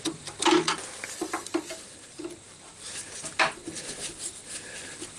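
Metal hand tool clinking and scraping on the greasy nuts and fittings of an old car's brake master cylinder mounting as they are worked loose. A few sharp clinks, the loudest about a second in, midway and near the end, with faint scraping between.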